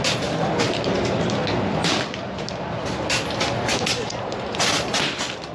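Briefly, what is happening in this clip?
Air rifles firing along a benchrest line: irregular sharp cracks from several rifles.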